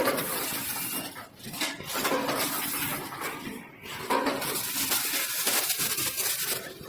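Pouch weighing and packing machine running: metallic clattering and hissing in repeated working cycles, with brief lulls every two to three seconds.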